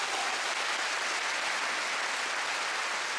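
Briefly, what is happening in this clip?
Audience applauding. The last piano notes die away.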